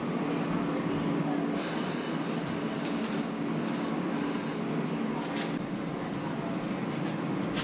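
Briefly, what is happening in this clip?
Tire-changing machine's motor running with a steady hum while a large off-road tire is mounted on its wheel.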